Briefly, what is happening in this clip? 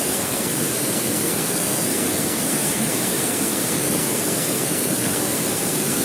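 Steady rush of flowing river water, an even noise with no breaks.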